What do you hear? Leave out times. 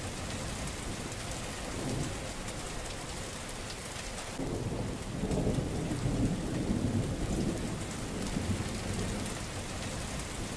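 Heavy rain falling steadily, with thunder rumbling again and again in long, low rolls.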